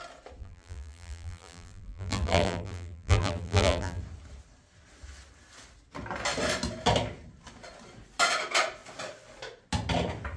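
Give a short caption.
Things being handled and moved about.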